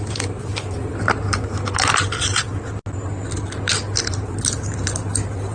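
Aluminium foil crinkling and crackling in irregular bursts as it is pressed into a small aluminium pot to line it.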